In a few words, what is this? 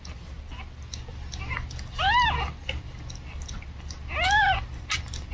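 kitten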